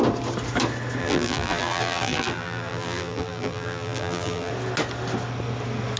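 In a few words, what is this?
computer fan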